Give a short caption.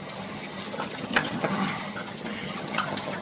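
Boston terrier licking whipped cream from the nozzle of an aerosol can: faint, scattered ticks of licking and smacking.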